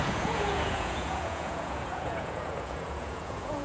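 Echoing rumble of an aerial firework shell burst fading away, then a low background with faint spectators' voices.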